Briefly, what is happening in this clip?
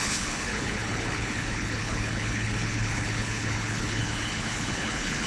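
Steady din of mask-making machines running on a factory floor.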